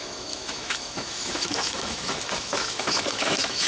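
Irregular rustling and light knocks of things being handled and shifted inside a car's trunk, sparse at first and busier in the last second or so.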